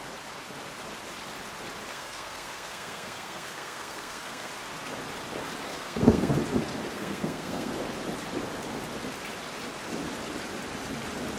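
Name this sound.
thunderstorm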